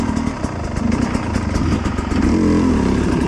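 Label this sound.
dirt bike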